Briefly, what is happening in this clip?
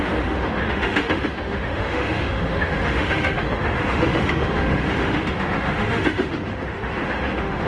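Freight train of covered grain hopper cars rolling past close by: steady rumble of the wheels with a regular clickety-clack as the car trucks cross rail joints.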